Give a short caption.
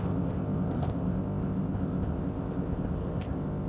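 Car driving at speed on a motorway, heard from inside the cabin: a steady rumble of tyre and engine noise with a low hum, and scattered light ticks throughout.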